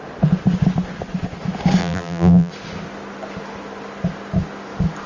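JiuTu M007 OCA vacuum laminating machine humming steadily as it runs its laminating cycle. A run of low thumps and knocks comes in the first half, the loudest about two and a half seconds in, and three more single thumps come near the end.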